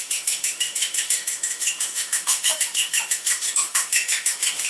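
Eggs being beaten with a fork in a small white bowl, the fork clicking against the bowl in a fast, steady rhythm of about nine strokes a second.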